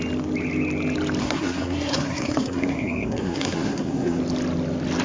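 A spinning reel being cranked against a hooked fish, its drag giving three short buzzes as line slips, over a steady low motor hum.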